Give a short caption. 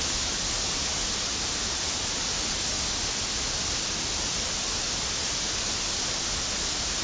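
Pink noise test signal played through a loudspeaker and picked up by an Audix OM7 dynamic microphone: a steady, unchanging hiss.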